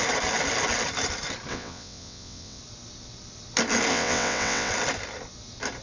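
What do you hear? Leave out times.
Push lawn mower's small engine, unused for about five years, being pull-started.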